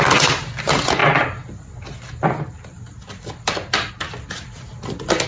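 Tarot cards handled and shuffled by hand: a short loud rustling burst at the start, then scattered light clicks and taps of the cards.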